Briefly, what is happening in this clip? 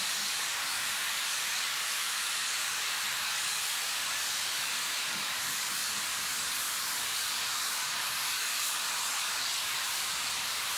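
LSWR T3 4-4-0 steam locomotive blowing off steam: a loud, steady hiss.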